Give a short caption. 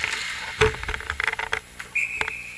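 Inline hockey play: scattered clacks and knocks of plastic sticks, ball or puck and skate wheels on the rink's sport-tile floor.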